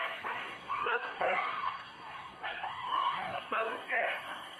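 Boar-hunting dogs yelping in short, high, sliding-pitch bursts, with a drawn-out wavering whine a little past halfway: excited pack baying during a wild boar hunt.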